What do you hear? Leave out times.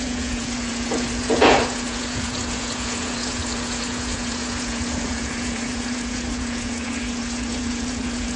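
Pork chops sizzling in hot oil in a frying pan: a soft, steady frying crackle over a low hum.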